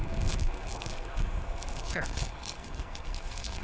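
Strong wind buffeting the microphone, a steady low rumble, with scattered small clicks and rustles.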